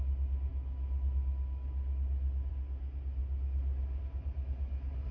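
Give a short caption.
Norfolk Southern diesel-electric freight locomotives working under power, with a heavy low engine rumble and a steady high whine.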